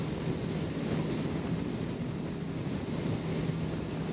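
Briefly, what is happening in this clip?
Wind buffeting the microphone at highway speed over the steady drone of a Yamaha FZ8's inline-four engine cruising in top gear.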